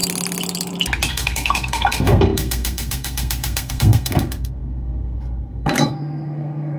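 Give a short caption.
An egg cracked into a glass jug and beaten fast with chopsticks, a rapid even clinking against the glass.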